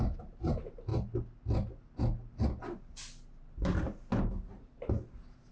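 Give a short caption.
Dressmaking scissors cutting through fabric.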